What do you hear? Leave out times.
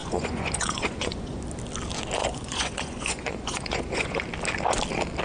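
Close-miked eating of a cheeseburger and fries: bites and chewing with many irregular crisp crunches and wet mouth clicks.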